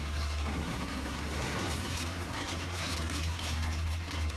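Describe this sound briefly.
Automated side-loading garbage truck at work.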